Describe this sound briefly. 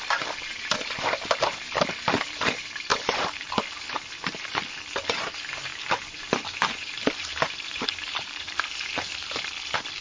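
Hot cooking oil crackling and popping in a large pot.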